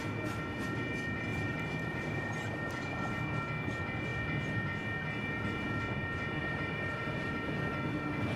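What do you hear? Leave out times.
Double-stack intermodal freight cars rolling past, with steel wheels rumbling and clacking over the rail joints. A steady, high ringing tone of several pitches sounds over it.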